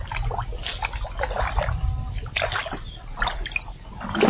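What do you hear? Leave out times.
Shallow muddy water sloshing and splashing as hands grope along the bottom and legs wade through it, in irregular bursts.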